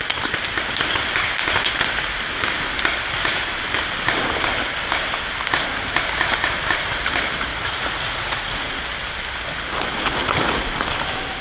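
Woodland ambience: a steady rustling hiss with scattered small ticks and crackles, a little busier about a second or two in and again around nine and a half seconds in.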